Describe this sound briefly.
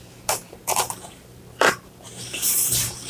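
Corrugated cardboard pizza box being handled and tipped up on a tabletop: a string of knocks and taps.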